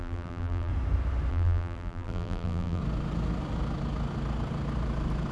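A car's engine running as the car drives off, a steady low rumble that grows fuller about two seconds in.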